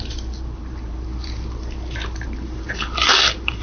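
One crunchy bite into a toasted grilled cheese sandwich a little over three seconds in, after a few faint small mouth clicks.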